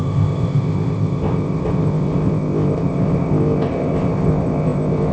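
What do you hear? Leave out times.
Electric tram heard from inside the passenger car as it pulls away and gathers speed.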